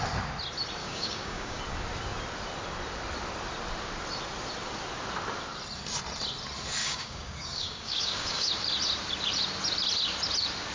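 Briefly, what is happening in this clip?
Birds chirping in short, repeated calls over a faint, steady outdoor background rumble.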